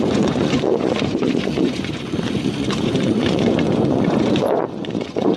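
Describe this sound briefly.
Downhill mountain bike rolling fast over a dirt trail: tyres running over dirt and loose stones, the bike rattling over bumps in irregular knocks, and wind on the microphone.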